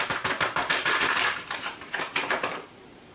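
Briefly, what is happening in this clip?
Paper flour bags crinkling and rustling in irregular bursts as they are handled and flour is poured into a glass mixing bowl.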